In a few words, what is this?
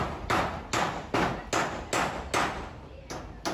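hammer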